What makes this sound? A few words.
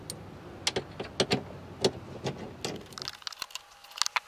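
bolt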